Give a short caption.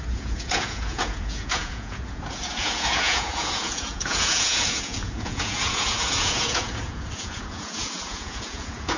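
Street traffic noise with many short, sharp clicks and knocks scattered through it.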